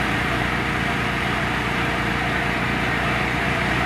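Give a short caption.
Fire engine running steadily, a constant engine hum with a steady tone above it.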